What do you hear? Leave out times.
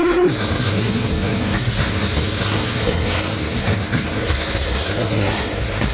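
DF4DD diesel locomotive hauling a coal train past at close range, its engine running loudly.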